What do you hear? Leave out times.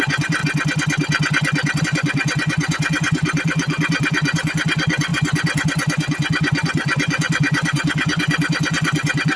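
Small outrigger boat's engine running steadily at cruising speed, a fast, even chugging.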